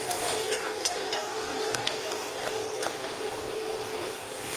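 Handling noise as a video camera is set down and shifted into place on patio furniture: rubbing, scraping and scattered clicks, with a louder knock near the end. A steady hum runs behind it.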